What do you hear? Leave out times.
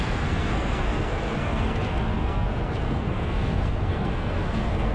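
A car driving on a wet road in the rain: steady tyre and road noise with a low rumble.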